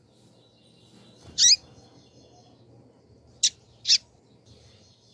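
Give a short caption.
Female double-collared seedeater (coleiro) calling. About eleven short, sharp, high chip notes.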